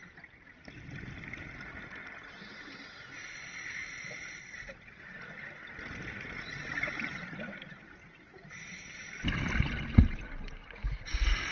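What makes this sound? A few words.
scuba bubbles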